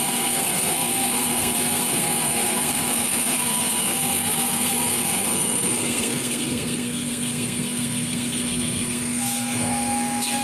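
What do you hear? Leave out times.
Kitchen towel paper rewinding machine running with a steady hum and hiss.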